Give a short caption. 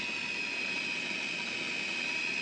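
Air-acetylene torch with a number 11 tip burning steadily: an even rushing hiss with a high steady whistle in it.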